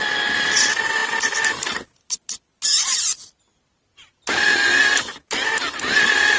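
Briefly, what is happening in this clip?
Small geared electric drive motor of a homemade RC tractor whining steadily as it drives under load pulling a trolley. It runs in three stretches that start and stop abruptly.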